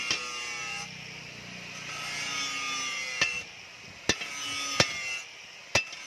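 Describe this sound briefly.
Hand hammer striking the red-hot end of a steel leaf spring on a steel post anvil, folding it into a spring eye.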